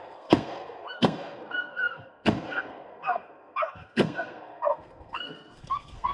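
A tracking dog working a blood trail on lead, whining in many short, high cries. Sharp snaps and crunches of steps in dry leaf litter and twigs come between the cries, the loudest four in the first half.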